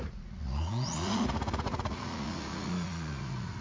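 BMW 535d's Stage 2 tuned twin-turbo diesel straight-six revved hard at standstill. The revs climb steeply for about a second, bounce off the rev limiter in a rapid stutter for about a second, then fall away slowly, with a high whistle fading down near the end.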